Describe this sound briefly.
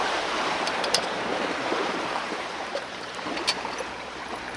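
Steady rush of wind and lapping sea water, with a few sharp clicks as a spear gun is handled while its rubber band is pulled back for loading.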